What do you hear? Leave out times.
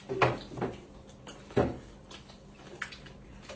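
People eating fruit at a table, with quiet chewing and fruit-handling sounds.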